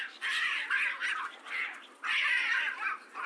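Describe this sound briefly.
Two cats fighting.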